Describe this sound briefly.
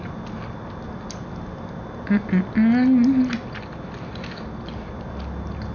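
A person chewing a mouthful of soft macaroni and cheese.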